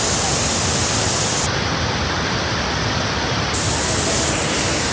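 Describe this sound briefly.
Steady rush of Niagara's Horseshoe Falls, a constant, even noise of falling water and spray, loud and without pauses.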